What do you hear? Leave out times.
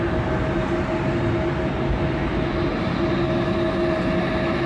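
Jet airliner engine noise.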